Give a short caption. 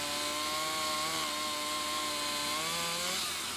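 A gasoline chainsaw cuts through an oak log.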